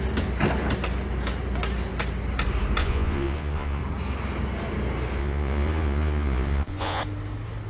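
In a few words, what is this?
excavator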